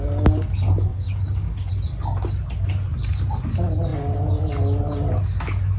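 A bird's drawn-out, level call of nearly two seconds about two thirds of the way through, with faint chirps, over a steady low hum. A single sharp click comes about half a second in.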